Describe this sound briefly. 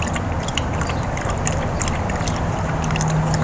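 Small terrier lapping chicken broth from a bowl: a steady run of small quick laps and clicks.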